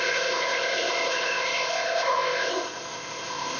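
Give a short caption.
Diesel locomotive air horn sounding a multi-note chord.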